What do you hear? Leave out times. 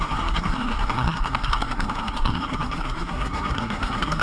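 Single-cylinder diesel engines of two-wheel walking tractors running steadily as they pull trailers loaded with rice sacks across a harvested paddy.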